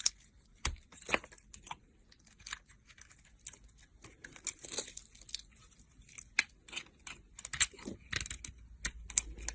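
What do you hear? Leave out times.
A metal blade shaving and cutting into a bar of soap: irregular crisp scrapes and crackles, in short spells with brief pauses between.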